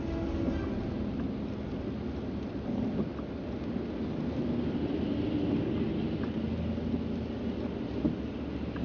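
Steady road and tyre noise inside a car driving at highway speed on wet pavement, with a few raindrop ticks on the windshield.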